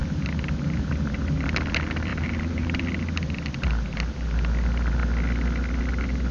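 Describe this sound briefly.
Car interior driving noise.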